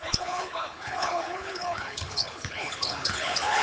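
Live basketball game sound in an arena: a ball being dribbled on the hardwood court and short sneaker squeaks over steady crowd murmur.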